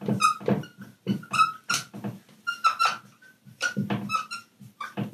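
Dry-erase marker squeaking on a whiteboard in quick short strokes as words are written, a few strokes a second with brief pauses between them.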